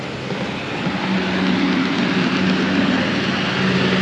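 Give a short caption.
Model train running on the layout.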